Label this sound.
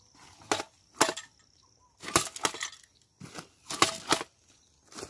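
jab planter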